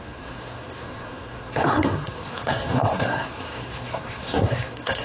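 A wooden spatula stirs raw cubed chicken in a mixing bowl, clacking and scraping against the bowl in irregular knocks that start about two seconds in.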